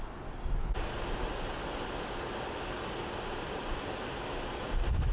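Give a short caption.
Steady city street noise.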